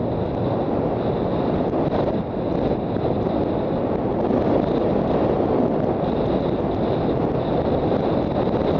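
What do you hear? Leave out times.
Wind rushing over the microphone of a motorcycle on the move, with the Honda CB400 Super Bol d'Or's inline-four engine running faintly underneath.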